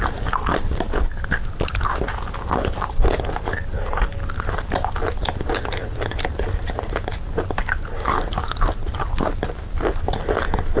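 Close-miked chewing of a crunchy shortbread cookie dipped in paste, with many small crisp crunches. A sharp crack just under two seconds in is the loudest sound.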